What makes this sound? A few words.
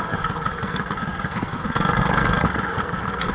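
kart engine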